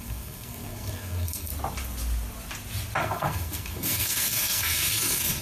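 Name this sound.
meatball rolling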